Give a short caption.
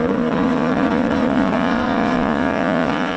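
Supercharged Holden Commodore engine held at high revs through a burnout, the rear tyres spinning and squealing on the pad.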